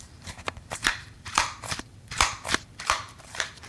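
White LG Chocolate slider phone being slid open and shut over and over, its sprung slide snapping into place with a series of sharp clicks about half a second to a second apart.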